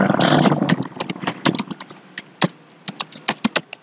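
Computer keyboard typing: a dozen or so short, sharp key clicks at uneven spacing.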